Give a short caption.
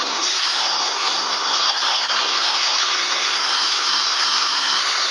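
Loud steady rushing noise from a Volvo bus with Wright bodywork pulling away.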